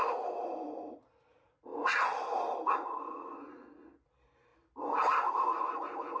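Large clay jaguar whistle blown in long breaths, giving a rough, breathy rush of sound: one blow ends about half a second in, then two more follow, each starting strong and fading out over about two seconds.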